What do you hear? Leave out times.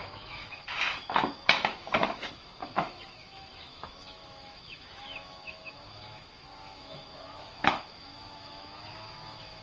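Small metal engine parts clinking and knocking as they are handled and set down.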